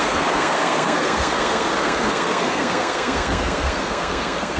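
Shallow, rocky mountain creek running over stones: a steady rush of flowing water.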